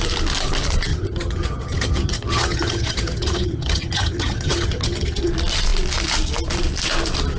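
Foil trading-card pack being torn open by hand, its wrapper crinkling in a run of sharp crackles that are loudest about five to seven seconds in.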